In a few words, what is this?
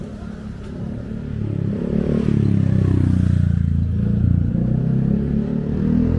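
motor scooter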